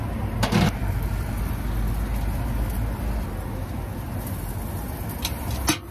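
Cast-iron bungeoppang (fish-shaped pastry) molds clanking as they are handled in a hurry. There is one knock just under a second in and two sharp knocks close together about six seconds in, over a steady low rumble.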